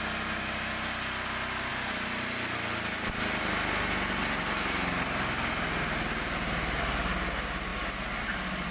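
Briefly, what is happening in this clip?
Small engine on a portable band sawmill running steadily under load while the band saw blade cuts lengthwise through a log.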